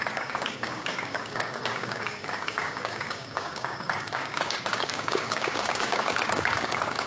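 Audience applauding, the clapping growing denser and louder about four and a half seconds in, then dropping off at the very end.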